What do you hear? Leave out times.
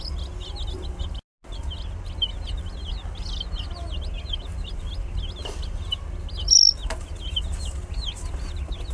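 A flock of baby chicks peeping: many small, high chirps overlapping throughout, with a few louder single peeps now and then.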